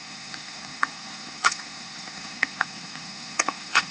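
Computer keyboard keystrokes as text is typed: about eight sharp, scattered clicks, some in close pairs, the loudest near the end.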